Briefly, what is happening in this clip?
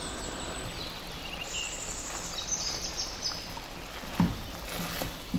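A spatula stirring a simmering rajma curry in a pan, with two sharp knocks of the spatula against the pan.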